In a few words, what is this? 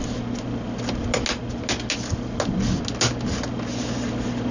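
laptop trim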